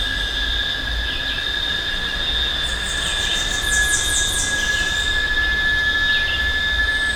Cruz das Almas, BA, Brasil - Mata de Cazuzinha
Captação feita na Mata de Cazuzinha, zona de preservação em Cruz Das Almas-Bahia. Captacao feita com um PCM DR 40
Bahia, Brazil, 2 March